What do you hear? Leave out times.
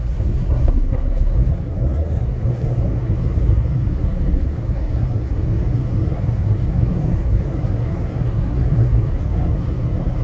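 Car driving slowly on a paved street, heard from inside the cabin: a steady low rumble of engine and tyres.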